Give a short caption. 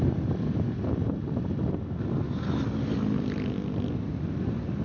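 Motorcycle riding on a wet road: its engine runs steadily under the rush of wind past the microphone.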